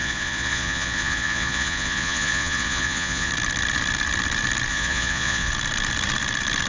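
Small ethanol-heated Stirling (hot-air) engine with aluminium flywheel discs running steadily at about 1,300 rpm, a continuous even mechanical whir.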